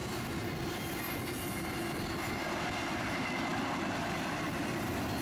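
Double-stack container well cars of a CSX intermodal train rolling past, a steady loud rumble of wheels on rail with a faint steady high tone over it.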